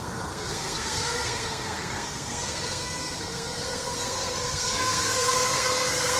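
ZMR250 racing quadcopter's brushless motors and 5030 propellers whining in flight, a steady droning pitch that grows louder over the last couple of seconds.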